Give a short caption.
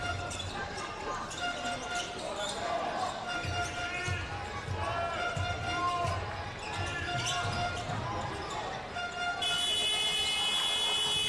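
Indoor basketball game sound: a ball dribbling on a hardwood court, sneakers squeaking and crowd voices echoing in the arena hall.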